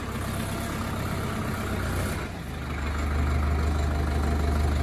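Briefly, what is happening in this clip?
65-horsepower Indo Farm 3065 DI tractor's diesel engine running as the tractor works soil, starting faint and growing steadily louder.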